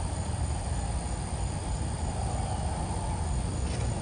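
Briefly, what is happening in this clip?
Garden ambience: a steady high insect drone over a low rumble.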